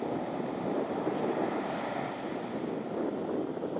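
Surf breaking and washing up the beach in a steady wash of noise.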